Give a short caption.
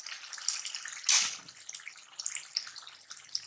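Beef karahi sizzling softly in its separated ghee in a metal karahi.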